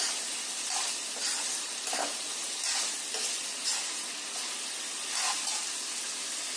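Chopped capsicum and potatoes sizzling in oil in a metal kadai while a metal ladle stirs and scrapes through them. The repeated scraping strokes sit over a steady frying hiss.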